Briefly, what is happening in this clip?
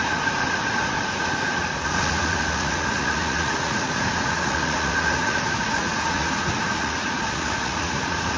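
Fiat ALn668 diesel railcar running at speed on single-track line, heard from inside the car: steady engine and wheel-on-rail noise with a constant high whine.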